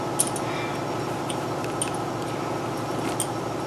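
A few light metallic clicks as a small wrench works the nut of a wire rope clamp on steering wire rope, over a steady background hum.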